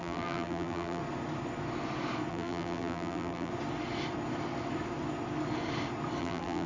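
Steady mechanical drone of onboard machinery, holding one even pitch throughout.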